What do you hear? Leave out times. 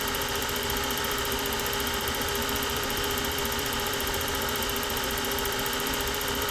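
Film projector running: a steady mechanical whir and hum with a constant tone.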